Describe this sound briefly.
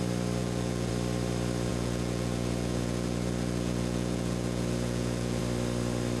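Steady electrical hum with a constant background hiss, unchanging throughout, on the soundtrack of a silent home-movie transfer.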